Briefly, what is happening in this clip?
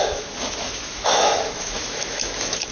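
A cyclist breathing hard and rhythmically.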